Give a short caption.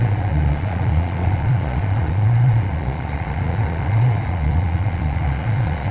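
Running noise inside the cabin of an SRT Red Line electric commuter train travelling at speed on the elevated track: a constant low hum over a steady rushing noise.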